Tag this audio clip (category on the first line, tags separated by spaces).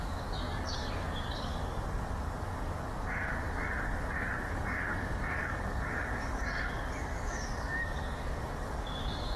Soundscapes > Nature
phenological-recording nature alice-holt-forest natural-soundscape meadow soundscape raspberry-pi field-recording